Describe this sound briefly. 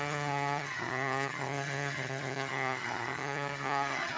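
Brushcutter engine driving an adapted blower attachment, running at high revs with the pitch dipping and rising again several times as the throttle is eased and reopened. The blower is sweeping fallen coffee beans and leaves along the ground.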